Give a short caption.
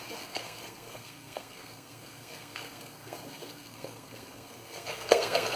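Craving Shaving brush swirling shaving-soap lather over stubbly skin: a faint, quick, crackly brushing.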